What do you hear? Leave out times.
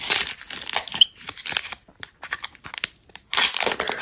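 Foil Pokémon TCG booster pack wrapper crinkling and rustling as it is handled.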